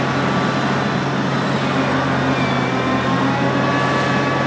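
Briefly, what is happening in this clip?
Liebherr R 984C hydraulic excavator's diesel engine and hydraulics running under load as it digs and swings a full bucket toward a dump truck. A steady low engine hum, with whining tones that shift in pitch.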